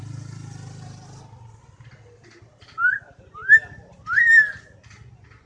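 Hill myna whistling three short rising notes about two-thirds of a second apart, each sweeping up and then levelling off, the last one the longest. A passing motorcycle's engine fades out in the first couple of seconds.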